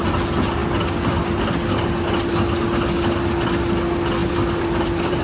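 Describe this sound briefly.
Smyth Freccia 150 L book-sewing machine running: continuous mechanical clatter under a steady hum.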